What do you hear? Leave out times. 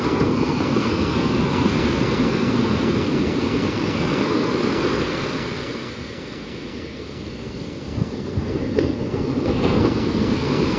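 Ocean surf breaking on a sandy beach.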